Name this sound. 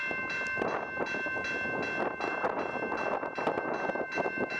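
crossing bell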